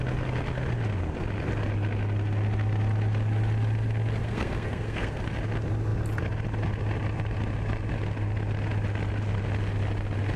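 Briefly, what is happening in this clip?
Honda Gold Wing touring motorcycle cruising down a two-lane road: a steady low engine hum under rushing wind.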